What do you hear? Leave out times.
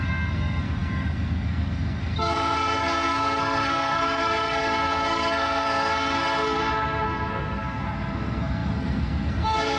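Approaching diesel freight train's multi-chime air horn blowing for a grade crossing.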